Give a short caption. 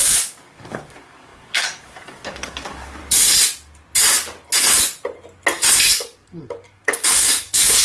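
Compressed-air blow gun on a coiled air hose, fired in short hissing blasts to blow chips and debris out of freshly tapped bolt holes in an aluminium Harley-Davidson engine case.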